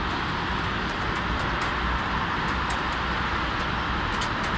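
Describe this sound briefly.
Light rain with a steady hiss and a low hum of distant road traffic, with scattered close drops ticking throughout.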